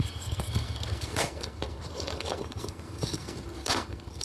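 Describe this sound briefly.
Irregular clicks, taps and rustling from a shoe and cobbler's tools being handled, with now and then a sharper knock.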